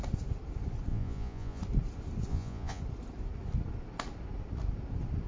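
Crayons clicking and rattling against each other and their plastic box as a child's fingers pick at them: a few scattered sharp clicks, the loudest about three and a half seconds in.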